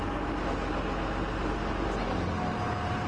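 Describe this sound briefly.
Boat engine running steadily with a low drone.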